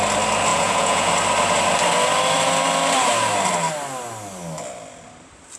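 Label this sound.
blender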